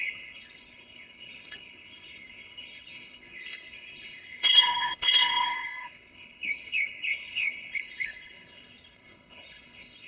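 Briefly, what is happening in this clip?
Small birds chirping and twittering in quick repeated runs.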